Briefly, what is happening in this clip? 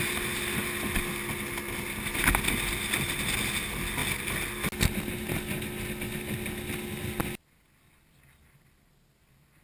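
Outboard motor of a 17-foot Maverick skiff running at speed, with the rush of wind and water.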